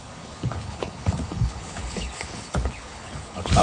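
Footsteps in work boots on an OSB-sheathed timber floor deck, a run of irregular knocks.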